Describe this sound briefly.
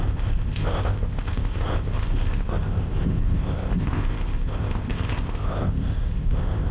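Downhill mountain bike ridden fast over a dry dirt track: tyres rolling and skidding on dirt and roots, with many quick knocks and rattles from the bike over bumps, under a steady rumble of wind on the microphone.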